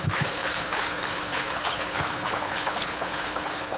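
Congregation applauding: many hands clapping in a steady patter that eases slightly near the end.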